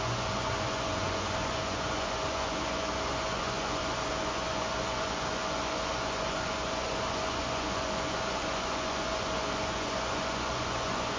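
A tram's ventilation and electrical equipment running, a steady whirr with one constant high whine over it.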